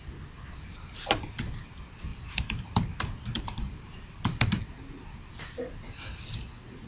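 Typing on a computer keyboard: short runs of key clicks with pauses between them, the keystrokes stopping a little past the middle.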